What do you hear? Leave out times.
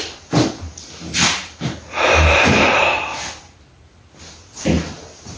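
Scattered short rustles and soft thuds from a person walking with a handheld phone.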